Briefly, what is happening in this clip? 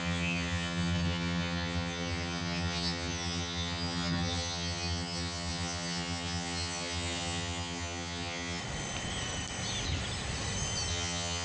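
Gusty wind rumbling on the microphone over open-air noise, with a faint steady high whine from a radio-controlled model helicopter flying high overhead.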